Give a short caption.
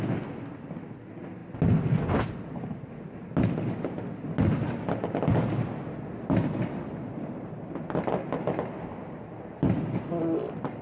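Fireworks display.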